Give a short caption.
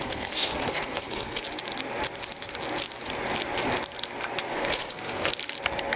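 Foil wrapper of a Pokémon trading-card booster pack crinkling and crackling in irregular bursts as fingers pick and pull at its edge, struggling to tear it open.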